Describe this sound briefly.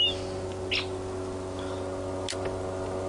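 Steady low hum with several even pitch lines.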